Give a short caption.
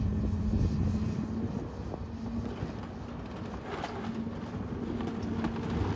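John Deere 270C excavator's diesel engine running steadily under hydraulic load, its pitch stepping up and down as the boom works.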